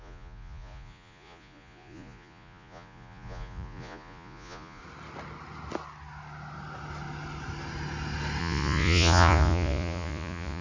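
A motor vehicle approaching and passing close by on the road: engine and tyre noise building for several seconds, loudest about nine and a half seconds in, then easing off.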